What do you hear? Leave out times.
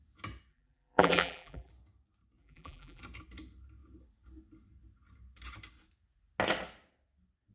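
Hand tools and steel fittings clanking against a cast iron bench vise while a wrench works a reusable AN hose-end fitting off a power steering hose.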